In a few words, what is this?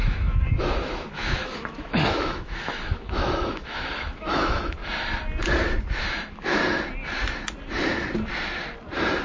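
breathing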